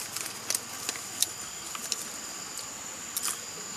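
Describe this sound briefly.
Forest ambience. A bird gives a rapid run of about seventeen short, high, evenly spaced notes that fade away, over a steady high-pitched insect drone. Scattered light clicks and rustles follow.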